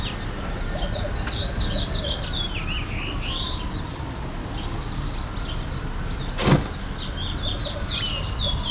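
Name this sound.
siren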